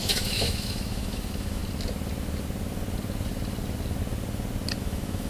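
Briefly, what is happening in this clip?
Small boat engine idling steadily.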